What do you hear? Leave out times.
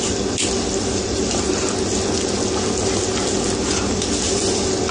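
A wire whisk stirring thick, sticky batter in a bowl as flour is worked into the wet ingredients: faint wet squishing, with a few sharp taps of the whisk against the bowl, over a low steady hum.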